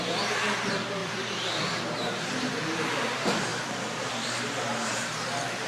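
Electric radio-controlled 4WD racing buggies running laps, their motors whining high and rising and falling in pitch as the cars speed up and slow down.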